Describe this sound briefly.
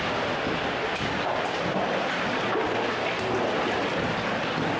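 Cave stream water rushing and splashing steadily, a dense, rain-like hiss of falling water.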